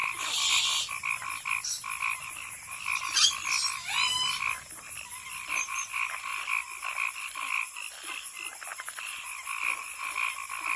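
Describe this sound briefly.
A chorus of frogs croaking steadily.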